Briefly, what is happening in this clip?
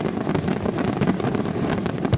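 Professional aerial fireworks display in a dense, unbroken barrage: many shell bursts and crackles overlapping without a pause, merging into one continuous loud rumble.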